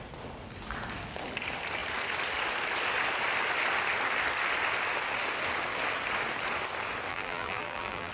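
Audience applauding, swelling about half a second in and holding steady before easing off near the end.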